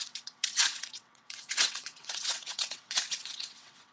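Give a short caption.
Plastic wrapper of a Prizm basketball card pack being torn open and crinkled.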